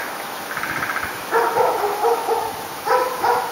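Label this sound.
dog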